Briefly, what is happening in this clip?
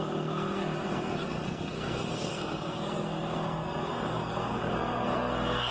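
Small motorcycle engines passing on the road.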